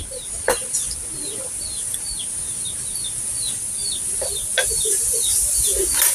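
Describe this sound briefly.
Chickens in the background.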